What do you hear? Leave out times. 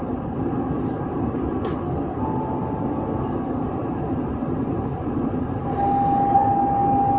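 Chiba New Town Railway 9100 series WN-drive electric train running at speed, heard from inside the car.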